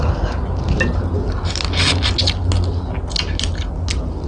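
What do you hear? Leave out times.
A person chewing and biting food close to a clip-on microphone, with scattered irregular crackly clicks as steamed prawns are peeled by hand.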